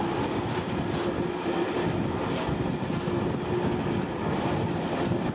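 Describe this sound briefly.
Freightliner Class 66 diesel locomotive 66615.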